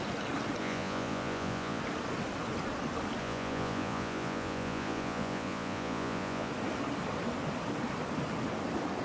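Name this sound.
stream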